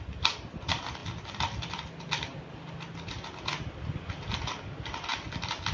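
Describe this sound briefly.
Plastic clicking of a 2x2 Rubik's cube being turned by hand, in quick runs of turns broken by short pauses while it is being solved.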